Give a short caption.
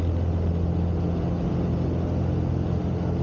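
Jabiru 3300 six-cylinder aircraft engine and propeller of a Zenith 601XL, heard from inside the cockpit: running low and steady.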